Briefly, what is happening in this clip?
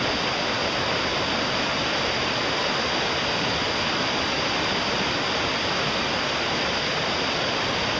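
Fast-flowing, shallow mountain river rushing over rocks and small rapids: a steady, even wash of water noise.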